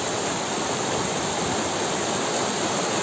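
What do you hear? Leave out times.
Spring-fed mountain stream rushing over rocks: a steady, even rush of white water.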